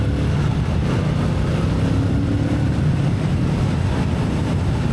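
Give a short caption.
Triumph Speed Twin 1200's 1200 cc parallel-twin engine and exhaust, heard from the rider's seat, with the revs rising and falling as the bike accelerates and eases off.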